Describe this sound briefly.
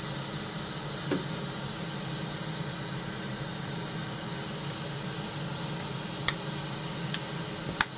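Steady hiss of a record-cutting lathe's swarf vacuum drawing air through its suction tube.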